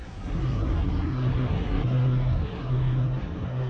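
A motor vehicle's engine running close by: a steady low hum that grows louder about half a second in and dips briefly a few times.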